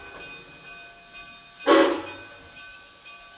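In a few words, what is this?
steam whistle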